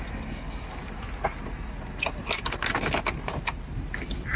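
A quick series of light plastic clicks and taps from a car's centre-console trim panel being handled and pressed into place, sparse at first and bunched together in the second half.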